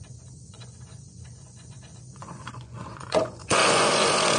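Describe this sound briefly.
Pneumatic impact wrench working a fastener on a truck steering knuckle.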